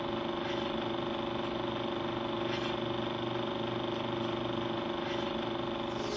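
Steady hum with several held tones under a faint hiss, growing louder with a rush of high noise near the end.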